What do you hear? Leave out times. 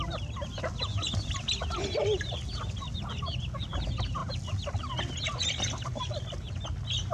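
A flock of chickens clucking as they feed, with many short ticks and brief calls throughout.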